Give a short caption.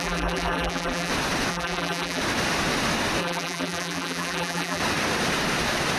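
Steady rush of whitewater from Brooks Falls and the rapids below it, an even noise with no breaks.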